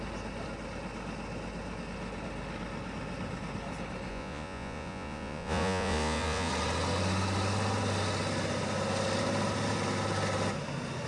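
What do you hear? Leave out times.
Tatra 813 8x8 truck's diesel engine running at a low steady speed.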